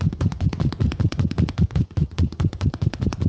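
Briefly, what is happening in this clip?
Percussive massage.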